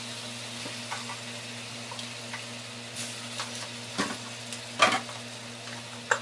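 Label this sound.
frying food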